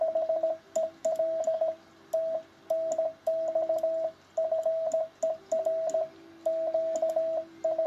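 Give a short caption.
Morse code (CW) on a ham radio transceiver: a single steady tone keyed on and off in rapid dots and dashes.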